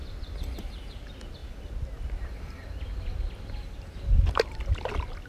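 Outdoor ambience on open water: a steady low rumble of wind and handling on the microphone, with a few faint short bird chirps. About four seconds in comes a bump, then two quick whistles that fall in pitch.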